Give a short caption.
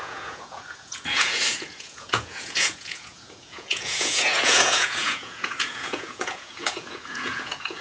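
Eating rabokki with chopsticks: chewing and scattered clicks of chopsticks.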